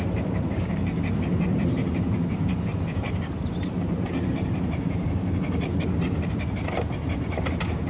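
Tugboat diesel engine idling: a steady low drone with a quick rhythmic chuffing over it.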